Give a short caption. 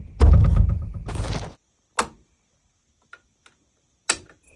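Footsteps, knocks and handling noise from someone moving about and climbing.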